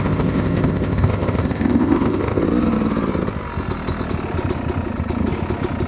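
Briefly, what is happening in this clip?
Dirt bike engines revving and running under load while riding off-road. One is a Yamaha YZ250X two-stroke fitted with an FMF full-system exhaust.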